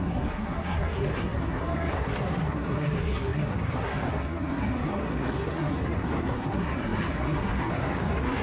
Stafford Speedway - Open Modified Feature
The sound of 23 Open Modifieds at Stafford Speedway in their 81 lap feature race